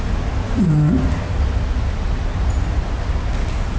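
An old man's voice close to a microphone: one short drawn-out syllable about a second in, its pitch dipping and then rising again, over a steady low hum.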